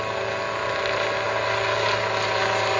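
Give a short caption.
Small unmanned crop-spraying helicopter, its engine and rotor running steadily while it flies low.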